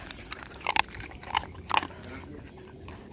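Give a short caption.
Puppy eating dry kibble from a stainless steel bowl: crunching as it chews.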